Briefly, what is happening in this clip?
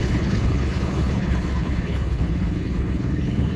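Slow, dense road traffic of motorcycles and container trucks.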